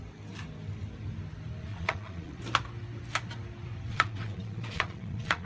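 Metal spatula clinking and scraping against an aluminium wok while stir-frying rice noodles: sharp clinks at uneven intervals, roughly one or two a second, over a steady low hum.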